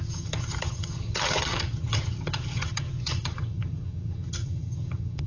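Plastic packaging crinkling and rustling in the hands as a bag of dried anchovies for soup stock is opened and handled, in irregular short rustles with a louder burst about one and a half seconds in.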